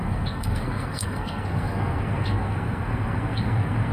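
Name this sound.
diecast car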